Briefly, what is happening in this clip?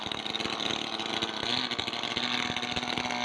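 Small brush-cutter engine running with its speed wavering up and down while it spins a 6 cm four-blade propeller in river water.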